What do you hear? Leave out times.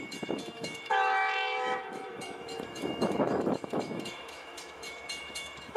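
Metra MP36 locomotive horn sounding for a grade crossing.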